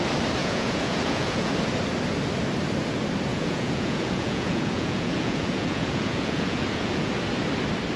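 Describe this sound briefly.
Great Falls of the Androscoggin River rushing.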